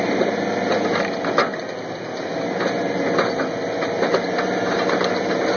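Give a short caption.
Small engine running steadily, driving a hydraulic log splitter, with scattered knocks of split firewood being handled and dropped.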